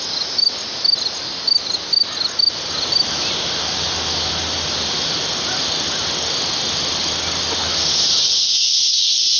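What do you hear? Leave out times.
Insects chirping and buzzing in a steady, high-pitched outdoor chorus. The chorus changes abruptly a few times.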